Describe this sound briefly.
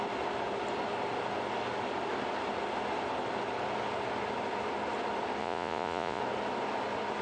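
Steady tyre-on-road and engine noise heard from inside a car cruising on an expressway, sped up to double speed. It runs evenly, with a few constant whining tones over the rush.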